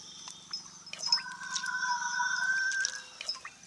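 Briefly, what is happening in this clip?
Water trickling and dripping, with many sharp drip clicks. High, steady whistling tones come and go over it.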